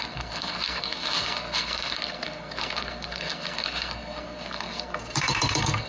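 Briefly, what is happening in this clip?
Plastic bag crinkling and rustling as packed brown sugar is scooped into a measuring cup, with scattered small crackles.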